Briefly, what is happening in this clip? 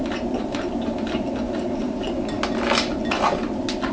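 Close-miked eating: chewing and biting into food, with scattered sharp clicks and crunches.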